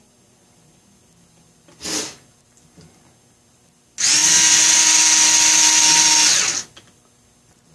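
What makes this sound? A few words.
electric screwdriver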